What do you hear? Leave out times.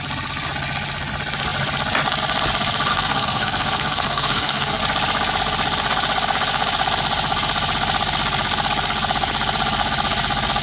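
Antique Buckman twin-cylinder toy steam engine, fed by its fired vertical copper boiler, started by hand and running fast with a rapid mechanical clatter and hiss of steam.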